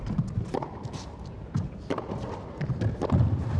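Tennis rally on an indoor carpet court: sharp racquet-on-ball hits about every second and a quarter, with softer thuds of players' feet between them.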